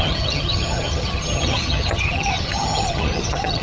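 Outdoor ambience with birds chirping and calling intermittently, short arched whistles and high peeps scattered throughout, over a low steady background hum and a few light clicks.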